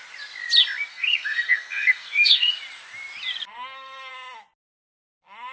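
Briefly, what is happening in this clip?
A run of different animal calls, one after another with short gaps.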